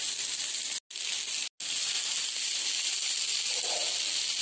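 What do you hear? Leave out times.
Spice-coated Indian mackerel (bangda) shallow-frying in a non-stick pan.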